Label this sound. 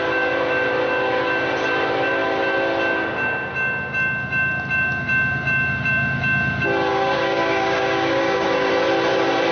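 train horn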